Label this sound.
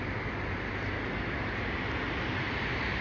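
ambient noise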